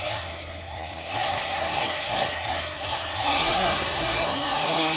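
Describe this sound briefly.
Chainsaw running.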